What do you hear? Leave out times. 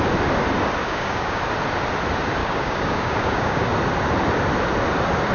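Onboard sound of an E-flite F-16 80mm electric ducted-fan model jet in flight: a steady rush of airflow and fan noise, with wind buffeting the wing-mounted camera's microphone.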